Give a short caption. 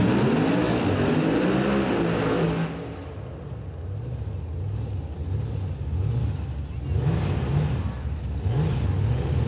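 Drag-race car engines revving at the starting line.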